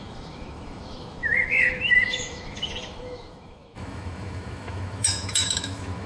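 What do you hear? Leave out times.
Birds chirping in the background.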